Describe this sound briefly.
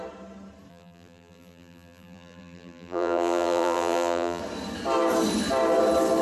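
Railroad grade-crossing bell ringing in a steady pulse while an approaching Amtrak diesel locomotive sounds its air horn for the crossing: four blasts.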